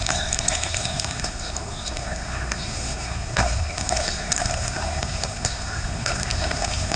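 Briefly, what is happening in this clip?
Dry red dirt broken by hand into a basin of muddy water: faint wet squelching and crumbling.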